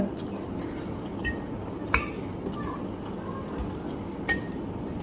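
Metal fork clinking against a ceramic plate while twirling spaghetti: a few short, sharp clinks spread through a few seconds.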